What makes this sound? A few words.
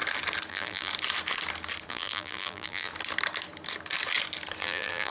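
plastic packaging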